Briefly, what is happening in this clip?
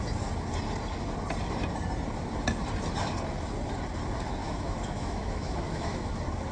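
Steady low background rumble of a conveyor-belt sushi restaurant.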